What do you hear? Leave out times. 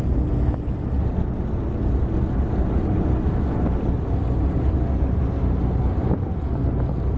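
Passenger ferry's engines running with a steady low drone as the boat cruises slowly into harbour, over a rush of wind and water.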